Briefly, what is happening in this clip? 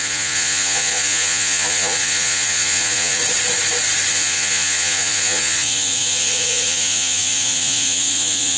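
Hand-held scraping tool cutting the rim of a spinning plywood bandsaw wheel, a steady hiss over the low hum of the washing-machine motor that drives it. The wheel is being turned down to match the other wheel's diameter and given a crown.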